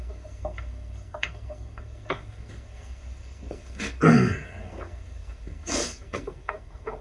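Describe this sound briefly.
Scattered small clicks and taps of a hand screwdriver and metal hardware as the screws of a drawer pull are tightened into a drawer front, over a low steady hum.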